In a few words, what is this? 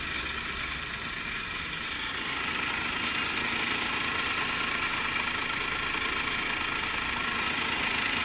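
tractor engine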